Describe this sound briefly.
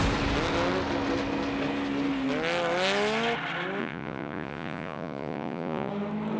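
Toyota AE86 Corolla drift car's engine held at high revs over squealing tyres.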